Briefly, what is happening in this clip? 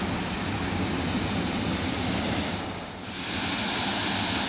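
Large storm waves breaking on the shore: a dense, steady rush of surf and spray.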